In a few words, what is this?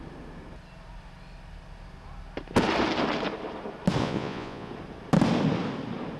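fireworks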